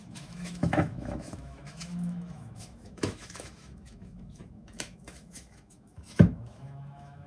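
A deck of tarot cards shuffled by hand: repeated papery riffles and clicks of the cards, with one sharp tap about six and a half seconds in.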